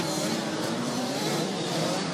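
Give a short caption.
Several 65 cc two-stroke minicross motorcycles racing. Their engines rev up and fall away again and again as the riders work the throttle and shift, the pitch rising and dropping.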